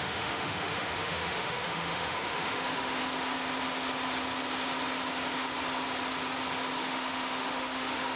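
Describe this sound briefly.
1986 Carrier 58GP075-3 natural-gas forced-air furnace running normally.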